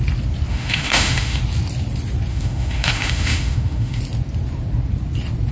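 Tender Smilax vine shoots snapped off by hand: three sharp snaps, the first the loudest, with light rustling of the vines between them, over a steady low rumble.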